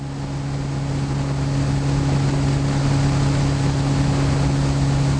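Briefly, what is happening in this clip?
Outboard motor running at a steady speed, pushing a small boat along the river, with water rush and wind noise.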